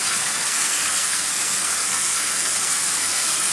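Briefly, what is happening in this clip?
Several Märklin H0 model trains running at once on stamped-metal M-track.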